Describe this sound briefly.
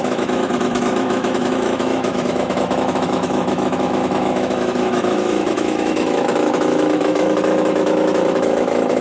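Yamaha DT125R's single-cylinder two-stroke engine running through a Big One aftermarket exhaust, mostly idling with a few small rises in revs as the throttle is opened a little.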